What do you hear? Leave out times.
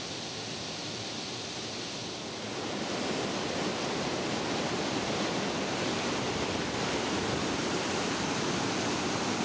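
Steady rush of a mountain stream cascading over boulders.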